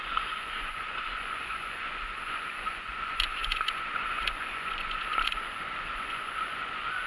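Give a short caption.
Skis sliding over groomed snow.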